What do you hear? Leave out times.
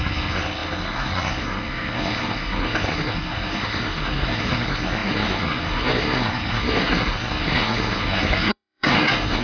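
A freight train passing close by.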